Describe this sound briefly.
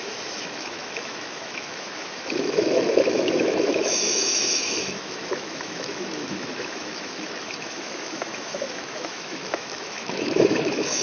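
Scuba diver breathing through a regulator underwater.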